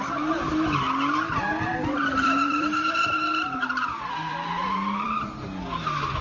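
A white Nissan Skyline drifting in circles, its tyres squealing without a break and its engine held high in the revs. The engine note sags a little over halfway through and climbs again near the end.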